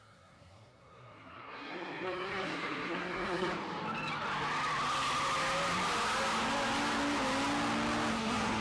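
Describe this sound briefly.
Drift car engines revving hard, their pitch rising and falling with the throttle, over tyres skidding and squealing.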